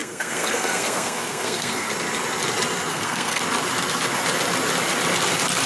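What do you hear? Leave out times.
Tri-ang model train running on the track.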